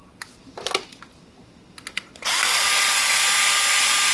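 A few faint handling clicks, then about two and a half seconds in a cordless drill/driver starts and runs steadily, driving a 10 mm M3 screw into a 3D-printed plastic blaster housing.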